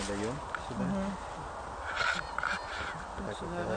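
Low, indistinct speech in short phrases, over a steady low rumble of background noise.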